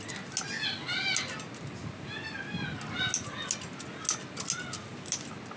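Pruning shears snipping through bonsai twigs, about nine sharp cuts at uneven intervals. Short high wavering calls are heard in the background.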